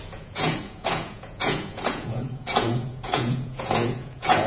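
Weight-dial knob on a Dhona 200D balance being turned step by step, clicking through its settings about twice a second, over a faint low hum.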